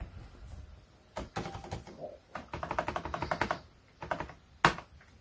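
Computer keyboard keys being pressed: scattered clicks, a quick run of keystrokes about three seconds in, and one sharper, louder click near the end.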